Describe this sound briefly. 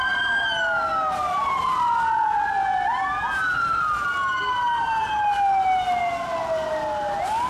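Several emergency sirens from a convoy of unmarked police cars sound at once, in slow wails that overlap and rise and fall out of step.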